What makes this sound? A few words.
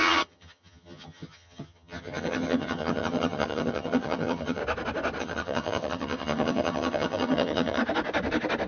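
file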